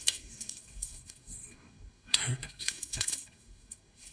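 Light, scattered clicks and taps of two sports watches being handled, their titanium-backed cases and rubber straps knocking and rubbing together, with a quick cluster of clicks about three seconds in.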